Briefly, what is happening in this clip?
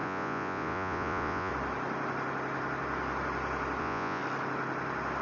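A boat's engine running steadily at a constant low hum, under a continuous rush of wind and water.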